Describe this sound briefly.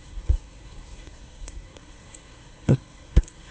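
Computer mouse clicking a handful of times at irregular moments, with a couple of soft knocks.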